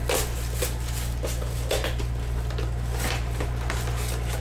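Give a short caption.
Hands opening a trading-card box and handling foil card packs and plastic wrapping.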